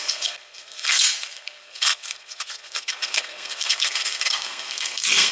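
Fresh corn husks being ripped off an ear of corn by hand: a run of crisp tearing and snapping sounds, the loudest near the end.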